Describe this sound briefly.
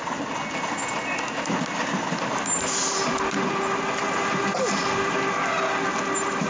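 A loaded Ashok Leyland lorry working slowly around a tight hairpin bend, its engine running under load, with irregular sharp knocks and clunks.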